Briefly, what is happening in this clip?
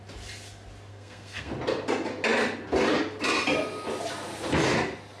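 Kitchen clatter of pots and dishes being handled at the sink.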